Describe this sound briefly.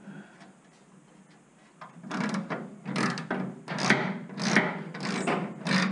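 Hand socket ratchet clicking in quick runs of strokes as it turns out half-inch fender bolts.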